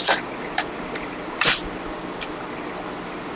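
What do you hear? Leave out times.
Glossy Panini Prizm basketball cards handled in the hands: about six short, sharp clicks and snaps scattered through the pause as cards are slid off the top of the stack and flicked over, over a faint room hum.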